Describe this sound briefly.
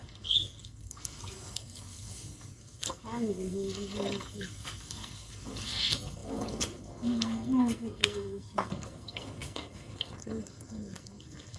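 Raw chicken pieces being washed by hand in a steel bowl of water: irregular splashing, sloshing and dripping, with scattered sharp knocks from the pieces and the metal bowls.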